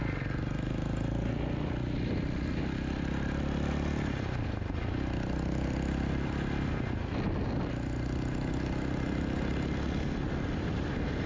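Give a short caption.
Dirt bike engine running while riding along a street, rising in pitch a couple of times as it accelerates.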